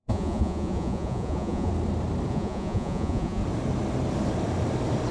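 Steady low rumble of a running vehicle with a droning low hum, cutting in suddenly just after the start.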